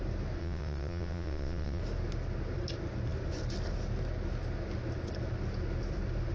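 A steady low mechanical hum with a constant drone, with a few faint clicks over it.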